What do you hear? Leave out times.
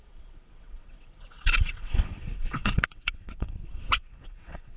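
River current swirling and lapping close around a microphone at water level.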